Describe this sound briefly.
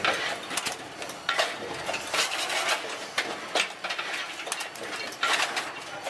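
Power strip automatic assembly machine running: a steady, dense clatter of many quick clicks and knocks from its mechanisms.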